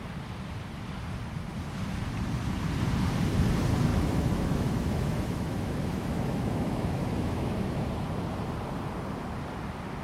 旭海牡丹灣, Mudan Township - At the beach
At the beach, Sound of the waves, wind
Zoom H2n MS+XY